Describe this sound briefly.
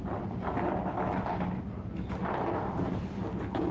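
A dog nosing, biting and shoving an egg carton with a few kibble inside across a carpet. Irregular bursts of carton scraping and rustling come and go.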